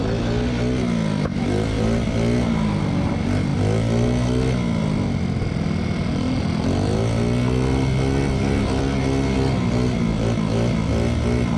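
Small moped engine under way. Its pitch climbs and falls several times as the throttle is opened and eased, over a steady rush of wind and road noise.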